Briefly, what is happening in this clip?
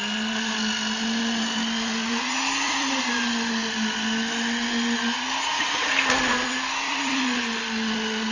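A few knocks.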